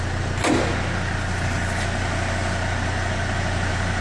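A single sharp knock a little over half a second in, from the lower half of a Volvo XC90's split tailgate being worked, over a steady low hum.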